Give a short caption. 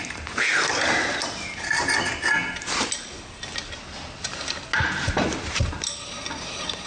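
Wilton forged C-clamp's screw being backed off by hand with its long sliding T-handle: irregular metal clicks, clinks and knocks as the handle turns and slides against the screw end, and the steel clamp shifts on the fixture.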